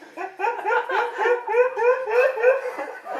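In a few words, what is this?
laughter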